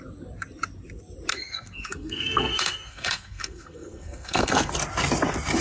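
Handling noise of plastic toys: scattered sharp plastic clicks, a brief squeak about two and a half seconds in, then rustling and scraping as toy arrows and a plastic disc are moved around inside a styrofoam box.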